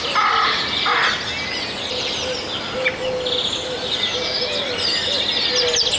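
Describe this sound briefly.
Outdoor bird chorus: many small birds chirping and trilling.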